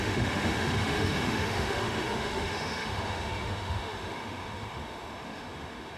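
Frecciabianca passenger coaches rolling away on the track, their wheels rumbling and clattering over the rails and fading steadily as the train pulls out and recedes.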